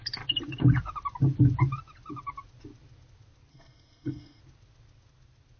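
Male barn owl giving its courtship call: a quick run of short chirps falling in pitch, lasting about two and a half seconds, with a few low thumps under it. A single dull knock follows about four seconds in.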